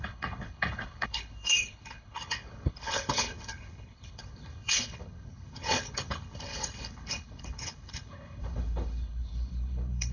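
Steel axle stands and a trolley jack being set and adjusted under a car: scattered metallic clinks and short scrapes, with two sharp clanks about one and a half and four and a half seconds in. A low hum sets in near the end.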